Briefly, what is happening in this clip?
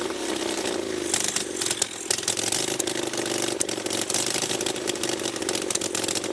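Vintage Harley-Davidson V-twin racing engine with no exhaust pipes, its exhaust firing straight out of open ports, running loud while the throttle is worked.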